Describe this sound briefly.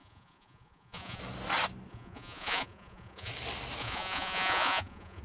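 A trowel scrapes wet cement-acrylic base coat across fiberglass mesh on a foam-insulated wall, in several rough strokes of uneven length.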